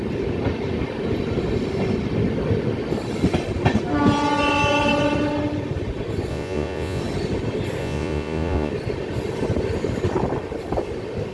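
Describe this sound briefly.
Train running along the line with a steady rumble and rattle of wheels on track.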